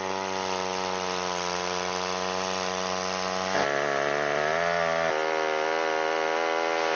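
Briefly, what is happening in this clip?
Two-stroke chainsaws running at high revs while cutting slices off logs.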